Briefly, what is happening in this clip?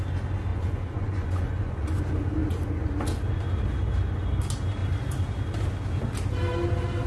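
Eating sounds: chewing with scattered short clicks and smacks as fingers mix rice and curry on a steel plate, over a steady low rumble.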